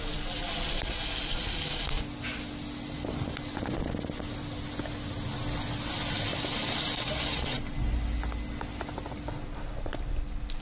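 Medu vada batter sizzling and bubbling in hot oil in a kadhai as vadas deep-fry and more are dropped in, with a louder stretch of hissing from about six to eight seconds in. Scattered small clicks and a low thump about four seconds in come through as well.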